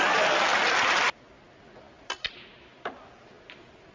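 Audience applause, loud, cut off abruptly about a second in. Then a few sharp clicks of snooker cue and balls: two close together a little after two seconds and one more about a second later.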